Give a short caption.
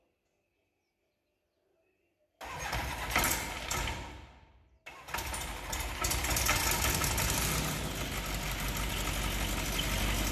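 Rotax 912 Xtra aircraft engine, a flat-four, being started after its upgrade.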